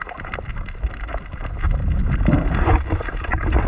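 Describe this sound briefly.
Underwater sound through a camera housing.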